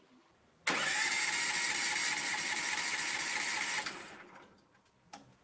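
The electric starter cranks a 13.5 hp Briggs & Stratton engine steadily for about three seconds, then lets go and it spins down without catching. The owner thinks the engine won't fire because the emergency stop switch was left in the stop position. A couple of short clicks come before and after.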